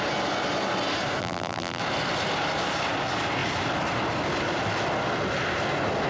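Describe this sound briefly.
Twin turbofan engines of an Embraer E-Jet spooling up to takeoff thrust.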